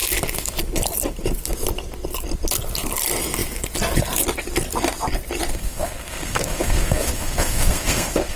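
Biting and chewing a crisp piece of Domino's pan-crust pizza: crunchy bites and wet chewing with a run of small crackles, louder around six and a half to seven and a half seconds in.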